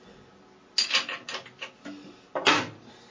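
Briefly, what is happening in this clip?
Sharp metallic clinks and knocks in scattered bursts as the lathe drawbar is tightened with a spanner and the spindle is turned by hand.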